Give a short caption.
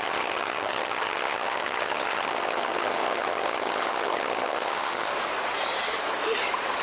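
Shallow rocky stream running over stones: a steady rush of flowing water.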